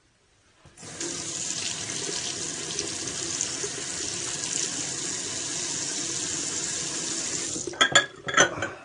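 Tap water running steadily into a bathroom sink for about seven seconds, then stopping, followed by a few short knocks.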